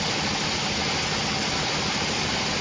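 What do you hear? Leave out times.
Band sawmill running and sawing through teak, a steady, loud machine drone with the hiss of the blade in the wood.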